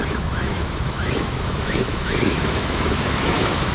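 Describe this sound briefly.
Upgraded 3S Arrma Granite RC truck driving over beach sand, heard from a camera mounted on it.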